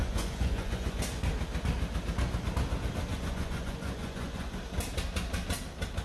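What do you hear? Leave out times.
1949 John Deere B's two-cylinder engine running with an uneven popping beat on its first start after a rebuild, not yet running smoothly.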